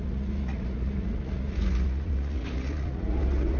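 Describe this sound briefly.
Diesel engine of an Alexander Dennis Enviro400 MMC double-decker bus, heard loud from inside the passenger saloon. It idles steadily.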